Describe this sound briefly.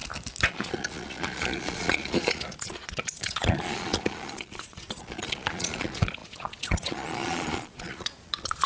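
Close-miked eating sounds: a man chewing spoonfuls of mango quark dessert with coconut flakes, a continuous run of wet mouth clicks and smacks.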